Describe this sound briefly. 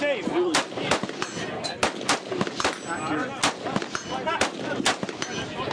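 Gunshots at uneven intervals, a dozen or more, from several guns firing along a busy range line, among them an FN DMR scoped rifle. Voices chatter underneath.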